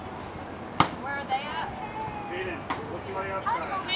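A plastic bat hitting a piñata: one sharp whack about a second in, then a lighter knock near three seconds.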